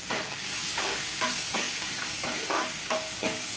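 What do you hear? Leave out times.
Sliced onions, garlic and whole spices (cardamom, cloves) frying in hot oil in a metal wok, with a steady sizzle. A metal spoon stirs and scrapes against the pan.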